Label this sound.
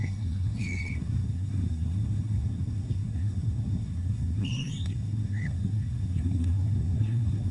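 osprey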